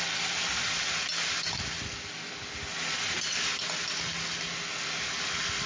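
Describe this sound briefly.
Boiled urad dal and chopped banana stem poured into a kadai of hot oil tempered with garlic paste, panch phoron and dried red chillies.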